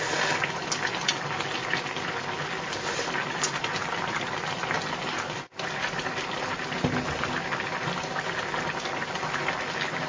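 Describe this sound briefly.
Kimchi and mackerel broth boiling in a stainless steel pot.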